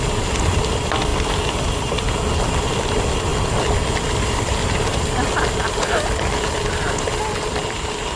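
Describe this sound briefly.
Gravel bike rolling along a gravel trail.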